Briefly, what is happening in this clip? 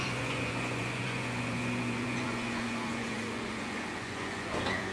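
On-board running sound of a JR 103 series electric train: the MT55 traction motor and gear whine slowly falls in pitch as the train slows, over steady rolling noise, with two short knocks from the running gear.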